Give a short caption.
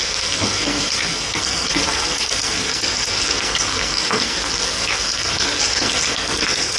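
Chicken lollipop pieces in red marinade frying in hot oil in a pan, a steady sizzle full of small crackles and pops, as the pieces are turned over to fry the other side.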